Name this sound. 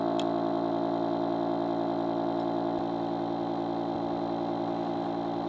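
air pump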